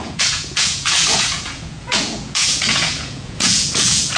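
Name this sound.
agitation stick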